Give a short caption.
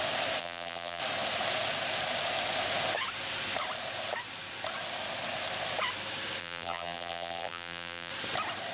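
Bench drill press running steadily while small zinc alloy handle parts are drilled one after another.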